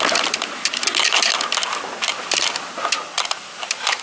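An irregular run of small clicks and crackles: handling noise from a handheld camera being carried and gripped while walking.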